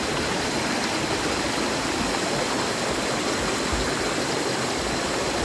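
Steady rush of flowing water, an even noise without breaks.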